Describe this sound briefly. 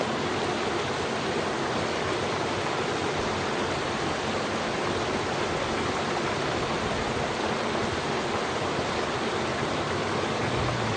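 Mountain stream rushing and splashing over rocks, a steady rush of water.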